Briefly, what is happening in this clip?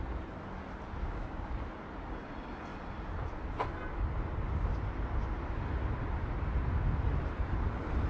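Street traffic with a steady low rumble.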